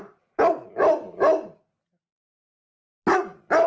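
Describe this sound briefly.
A large dog barking in short, sharp barks grouped in bursts.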